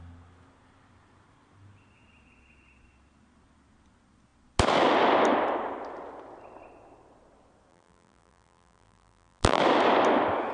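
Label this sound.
pistol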